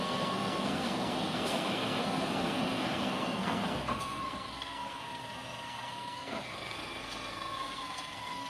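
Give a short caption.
Heil front-loader garbage truck with a Curotto Can tipping a cart.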